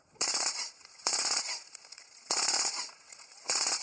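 Suppressed AR-type rifle fired in four short bursts of rapid shots, about a second apart.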